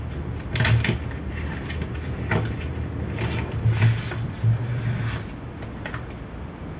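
Plastic CD jewel case and its paper booklet being handled as the booklet is slid out from under the cover tabs: soft scattered clicks and paper rustles, the sharpest click about a second in.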